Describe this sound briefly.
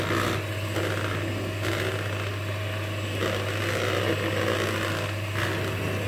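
Nikai electric hand mixer running at a steady speed, its twin beaters churning a thin batter while whipping cream is poured in.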